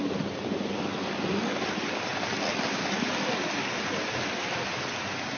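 Model train running past close by on the layout track: a steady rushing rumble of wheels and motor on the rails.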